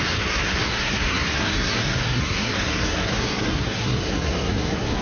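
Surf breaking and washing over a shingle beach, with wind buffeting the microphone as a steady low rumble. The hiss of a wave's wash swells at the start and eases off by about halfway through.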